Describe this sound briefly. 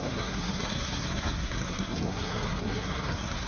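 Wind buffeting a helmet-mounted camera microphone during a fast mountain bike descent, with tyres and bike clattering over rough trail.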